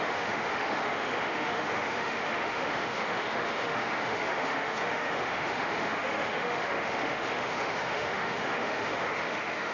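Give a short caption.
Concert audience applauding.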